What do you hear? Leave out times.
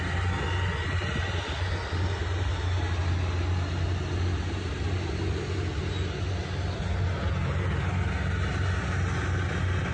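Yanmar 82 rice combine harvester running steadily at work, its Yanmar 4TNV98 diesel engine and threshing machinery giving a constant low drone.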